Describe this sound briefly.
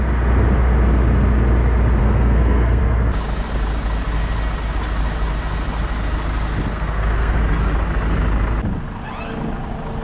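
Iveco Eurostar tractor unit's diesel engine running steadily while its tipper semi-trailer is raised to dump a load of grain, with the grain pouring out of the tipped body.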